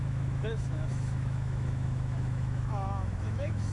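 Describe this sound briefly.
Harley-Davidson touring motorcycle running steadily at highway speed.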